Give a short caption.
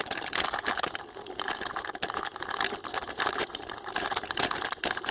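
Mountain bike riding down a rough gravel track: tyres crunching over the stones and the bike and camera mount rattling continuously with the bumps.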